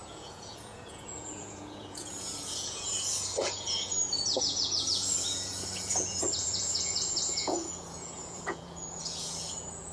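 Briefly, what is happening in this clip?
Birds chirping.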